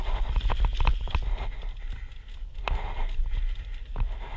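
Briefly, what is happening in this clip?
Santa Cruz Megatower enduro mountain bike descending a dirt singletrack: tyres scraping over dirt and roots, with frequent short clatters and rattles from the chain and frame over bumps, under a heavy rumble of wind on the microphone.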